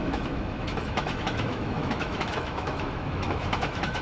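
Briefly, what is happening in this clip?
Myanmar Railways YC class 4-6-2 Pacific steam locomotive on a metre gauge mixed train.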